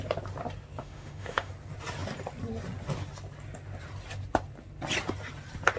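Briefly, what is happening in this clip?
Rustling and crinkling of a Li-Ning badminton bag's fabric and silver insulated lining as hands pull the compartment open and feel inside.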